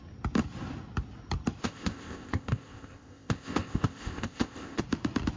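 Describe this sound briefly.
Fireworks display: a continuous barrage of aerial shells bursting in rapid succession, dense bangs and crackling that thin out briefly a few times before picking up again.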